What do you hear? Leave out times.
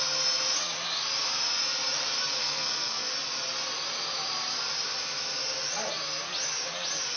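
SNAPTAIN S5C toy quadcopter's four propeller motors running in flight, a steady high-pitched whine that dips and swoops back up a few times as the throttle changes.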